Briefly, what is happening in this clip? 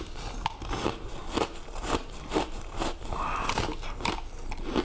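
Crumbly purple ice block being bitten and chewed, with loud, dense crunching and crackling as the ice breaks apart between the teeth, bite after bite.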